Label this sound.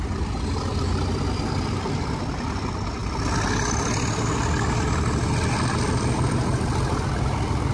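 diesel locomotive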